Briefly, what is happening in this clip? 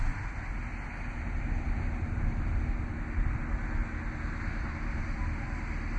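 Dodge Charger Daytona's 5.7-litre HEMI V8 idling.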